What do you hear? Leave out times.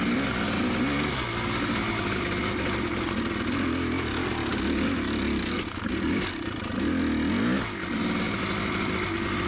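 Kawasaki KX500's two-stroke single-cylinder engine running while the dirt bike is ridden, revving up and down with the throttle.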